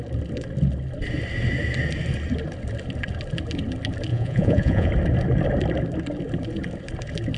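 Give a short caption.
A scuba diver breathing through a regulator, heard underwater through the camera housing.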